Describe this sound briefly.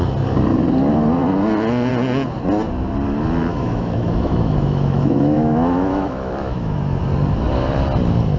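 Off-road motorcycle engine heard from on board, revving up and dropping back again and again as the rider accelerates and shifts through the gears, with wind rushing over the microphone.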